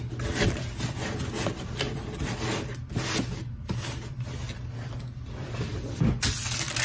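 Cardboard packaging being handled: rustling, rubbing and scraping in quick irregular strokes, with one louder thump about two-thirds of the way through as something is set down.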